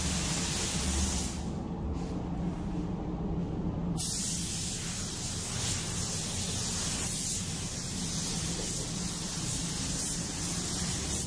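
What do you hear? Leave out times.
Gravity-feed automotive paint spray gun hissing as it lays a light-to-medium coat of single-stage urethane black on a car hood.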